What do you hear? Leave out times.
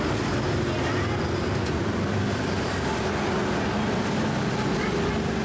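Steady roadside street traffic, motorbikes and cars passing, with voices in the background.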